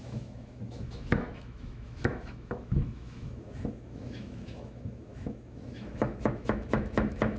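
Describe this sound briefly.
Chef's knife slicing cucumber and carrot against a cutting board, over a low steady hum. A few scattered knocks come first.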